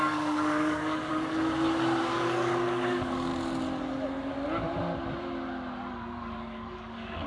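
Track cars' engines running at high revs on the circuit. A close pass-by fades at the start, then more distant cars' steady engine notes step up and down in pitch a few times.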